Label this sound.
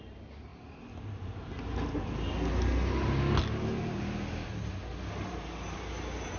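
ignition key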